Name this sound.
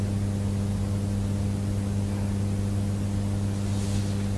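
electrical hum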